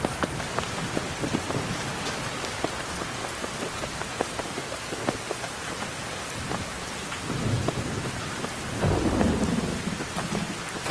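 Steady rain falling, with many sharp drops striking close by. Low rumbles swell up about seven seconds in and again around nine seconds in.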